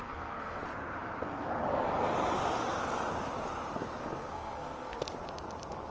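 A car driving past on a street, its tyre and engine noise swelling about two seconds in and easing off as it moves away, over steady wind rumble on the microphone. A few faint high ticks near the end.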